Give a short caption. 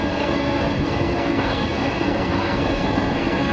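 A long freight train of empty coal hopper cars rolling steadily past at speed: a continuous rumble and clatter of wheels on rail, with steady high-pitched ringing from the wheels.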